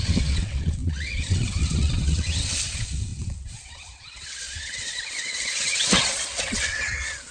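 Radio-controlled monster truck's motor whining, rising in pitch again and again as it speeds up and spins donuts in dry leaves, over a low rumble. A sharp knock about six seconds in.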